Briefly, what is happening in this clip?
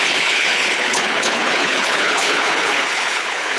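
DCR Class 31 diesel locomotive hauling passenger coaches past at close range. The engine sound builds as it approaches and stays loud while it passes.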